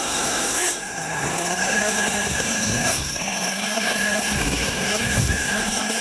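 Small nitro glow engine of an RC buggy coming off the throttle and dropping in pitch, with a short throttle blip about half a second in, then idling steadily. It is idling hot after a long high-speed pass.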